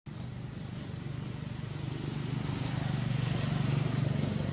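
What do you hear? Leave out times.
Steady outdoor background noise.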